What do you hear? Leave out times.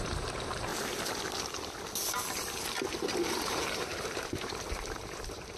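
A large aluminium pot of chicken-feet curry boiling, bubbling steadily.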